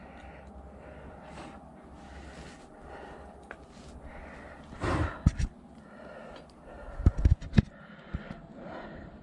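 A man breathing hard in steady, repeated breaths from exertion, with a few loud knocks and thumps about halfway through and again a little later.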